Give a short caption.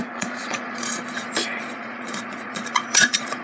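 Scattered metallic clicks and clinks of a hand tool working among the metal parts inside an Emerson 77648 fan base, with a steady low hum underneath.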